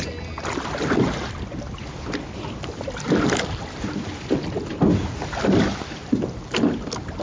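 Small metal boat being poled along through shallow water: irregular short splashes and knocks of the pole and water against the hull, roughly one a second, over low lapping water.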